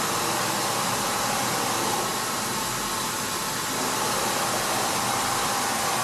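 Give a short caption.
Hwacheon D2-5AX five-axis machining centre running its automatic work changer cycle, a steady hiss of machine noise with a faint whine.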